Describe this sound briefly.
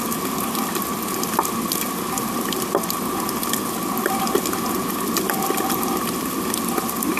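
Underwater ambience of a shallow coral reef: a steady hiss with scattered sharp clicks and pops, four of them much louder than the rest.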